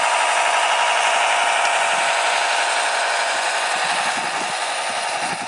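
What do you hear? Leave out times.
Scale RC Tatra 130 truck's motor and gearbox whining as it drives through soft sand, the pitch wavering with the load.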